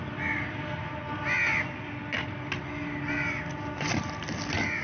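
Crows cawing about four times in the background, with sharp clicks and a crackle of plastic as the protective wrapper is handled on a new phone. The plastic crackle, about four seconds in, is the loudest moment.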